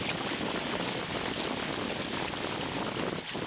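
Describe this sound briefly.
Wind buffeting the microphone over water rushing along the hull of a sailing catamaran under way.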